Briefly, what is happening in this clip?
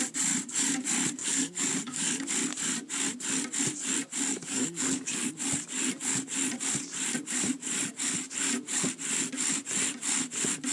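Bow drill fire-lighting: a wooden spindle, capped by an ice bearing block, is driven back and forth by the bow and grinds in the hearth board's notch.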